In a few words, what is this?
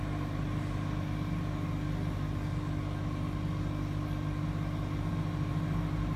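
mechanical hum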